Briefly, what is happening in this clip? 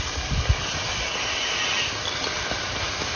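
Raw shrimp with lime leaves and salt sizzling in a hot wok over a charcoal stove, a steady hiss.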